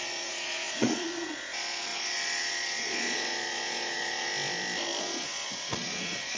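Electric pet grooming clippers running steadily, shaving matted fur from a cat's hind leg.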